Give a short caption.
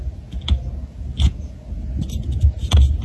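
Close-up handling of a lipstick casing: tweezers and a pick tapping and scraping against the plastic inner sleeve and the metal tube, with several sharp clicks.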